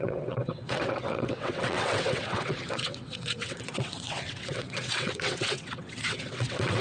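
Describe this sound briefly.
Litter being picked up and handled: irregular crunching and rustling with scattered sharp clicks.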